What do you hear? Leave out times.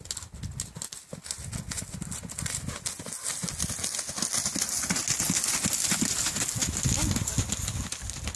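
Tennessee Walking Horse's hooves beating on soft dirt footing under a rider, a quick run of hoofbeats.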